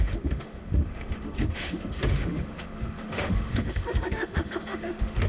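Repeated knocks and thumps on a fishing boat, over the steady hum of the boat's motors running.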